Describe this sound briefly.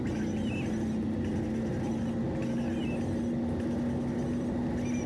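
Steady drone of a car's engine and road noise heard inside the cabin while driving, with a few faint short squeaks over it.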